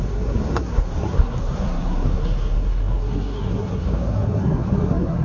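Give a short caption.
Car driving along a city street, heard from inside the cabin: a steady low rumble of engine and road noise.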